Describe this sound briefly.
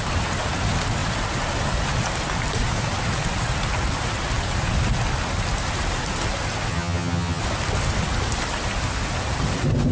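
Steady rain falling.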